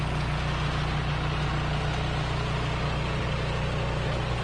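Mitsubishi engine of an OREC Bull Mower HRC664 tracked flail mower running steadily at working speed while the mower cuts through tall grass.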